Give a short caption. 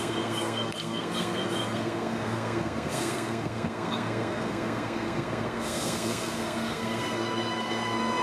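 A Queensland Rail NGR electric multiple-unit train pulling out of the platform close by.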